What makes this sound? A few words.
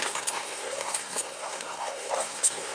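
dog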